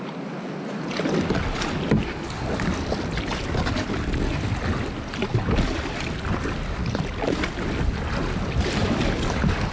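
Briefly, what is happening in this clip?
Kayak paddle strokes splashing in the sea, with wind rumbling on the microphone and water washing around the hull.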